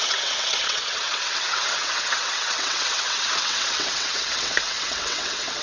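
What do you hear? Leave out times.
Shredded pork frying in hot lard in a frying pan, freshly added to the hot fat for browning: a steady sizzle that eases slightly, stirred with a wooden spoon, with a couple of sharp clicks.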